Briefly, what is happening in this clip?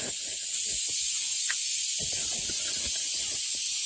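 Steady, high-pitched shrill of a summer cicada chorus, unbroken throughout. A few soft clicks and rustles are heard.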